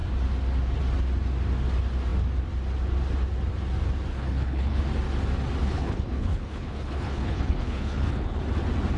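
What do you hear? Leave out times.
Steady engine and road rumble inside the cabin of a moving passenger van, with a strong low drone throughout.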